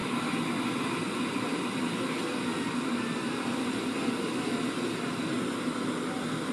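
Espresso machine steam wand hissing steadily as it steams milk in a steel pitcher.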